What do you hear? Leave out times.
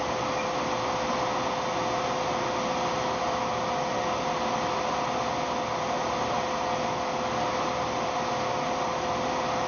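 Shop vac running steadily.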